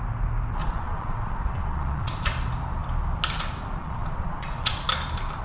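Small metal clicks and clinks of a carburetor being worked toward the intake of a KTM 50 mini dirt bike, as it is pushed against the frame, several sharp ones coming in the second half, over a low steady hum.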